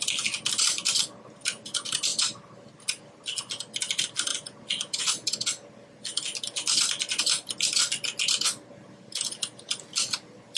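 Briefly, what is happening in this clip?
Typing on a JD40 40% mechanical keyboard with Cherry MX Clear switches.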